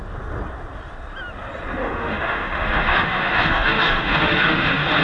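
Jet aircraft flying past overhead. Its engine noise is a rough, even rush that swells from about one and a half seconds in and stays loud to the end.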